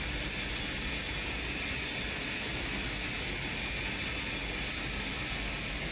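Steady, even hiss with no breaks and no distinct events.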